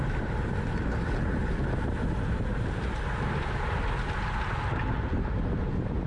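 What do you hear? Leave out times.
Steady wind rumble on a bike-mounted camera's microphone while riding in a racing pack at close to 30 mph, with a continuous road-speed hiss over it.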